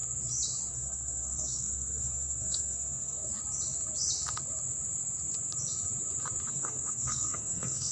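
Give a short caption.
A steady high-pitched insect drone, such as crickets, runs throughout.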